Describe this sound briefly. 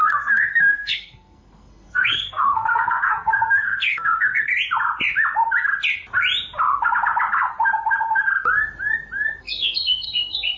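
White-rumped shama singing: a long, varied run of fluted whistles, quick trills and harsh chattering notes, broken by a few short pauses.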